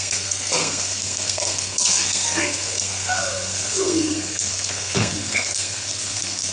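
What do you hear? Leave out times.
Chinese crackers frying in hot ghee in an aluminium karahi, a steady sizzle, with a wire-mesh skimmer clinking and scraping against the pan's metal side at irregular moments as they are stirred and lifted out.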